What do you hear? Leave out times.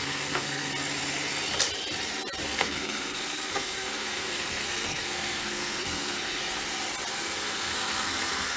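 iRobot Roomba 605 robot vacuum running: a steady whirr from its motor and brushes, broken by a few sharp knocks.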